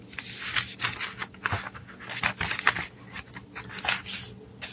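Thin Bible pages rustling and crinkling as a page is turned and pressed flat by hand: a string of faint, uneven crackles.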